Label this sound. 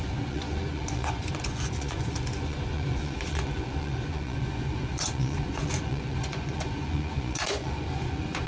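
kitchen utensils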